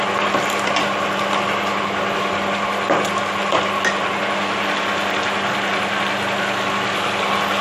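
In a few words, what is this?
boiling pan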